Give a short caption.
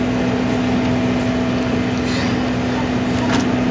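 Steady mechanical hum of machinery running, a constant low drone.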